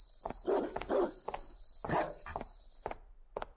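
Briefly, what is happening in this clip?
Crickets chirping in a steady pulsing trill.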